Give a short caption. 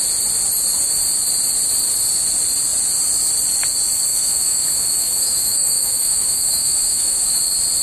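Dense, steady drone of summer cicadas.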